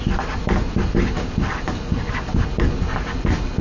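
A string of small, irregular clicks and taps, about three a second, over faint low room noise.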